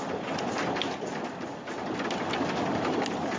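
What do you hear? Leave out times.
Large hailstones pelting down in a heavy hailstorm: a dense, steady clatter with many sharp individual hits throughout.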